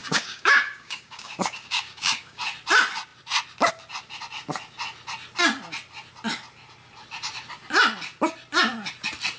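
Pomeranian barking in short, sharp yaps, each one dropping in pitch, with a quick run of several barks near the end.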